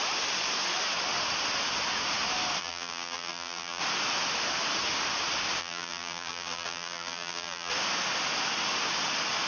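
Steady rush of water falling in a garden cascade, unbroken throughout.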